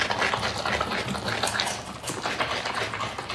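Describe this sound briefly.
A mother African crested porcupine and her two-week-old porcupette chewing chunks of sweet potato: a quick, uneven run of small wet crunches and clicks.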